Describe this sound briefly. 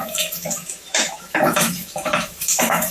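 Chopped green chillies and onions frying in oil in a nonstick kadai, with many short pops and crackles of spattering oil and a wooden spatula scraping and tapping against the pan.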